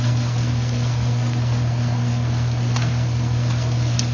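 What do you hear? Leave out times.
A steady low machine hum, the hibachi griddle's exhaust ventilation running, with a few faint clicks of a metal spatula on the steel griddle as fried rice is stirred.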